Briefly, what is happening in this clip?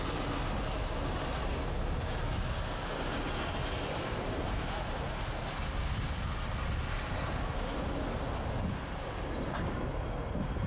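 Hong Kong double-deck electric tram running along its street tracks, heard from on board: a steady rumble of wheels on rail and motor.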